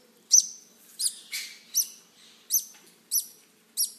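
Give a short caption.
Baby green-cheeked conure chicks calling while being hand-fed.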